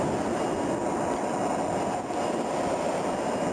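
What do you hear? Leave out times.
Loud, steady machinery noise of a working drilling rig, with a faint steady whine running through it.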